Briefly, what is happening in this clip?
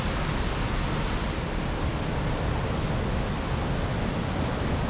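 Palovit Waterfall and its stream rushing over rocks: a loud, steady roar of falling water with a deep rumble.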